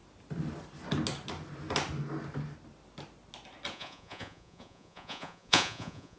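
Plastic and wooden parts of a baby changing table knocking and clicking as it is assembled by hand: scattered taps and clicks, the loudest a sharp knock near the end.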